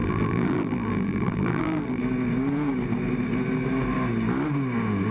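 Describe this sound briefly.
Yamaha 450 sport quad's single-cylinder four-stroke engine under hard riding, heard from on board. Its revs climb and drop over and over as the throttle is worked.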